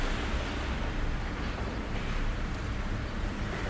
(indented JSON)
{
  "title": "Oberhafen, Neukölln, Berlin - industrial ambience",
  "date": "2013-05-30 14:45:00",
  "description": "industrial ambience at Oberhafen, Neukölln, between srapyard and public cleansing service building\n(Sony PCM D50, DPA4060)",
  "latitude": "52.47",
  "longitude": "13.45",
  "altitude": "33",
  "timezone": "Europe/Berlin"
}